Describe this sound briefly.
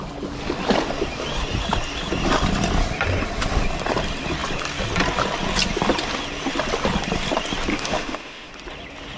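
Water slapping and lapping against the hull of a small fishing boat.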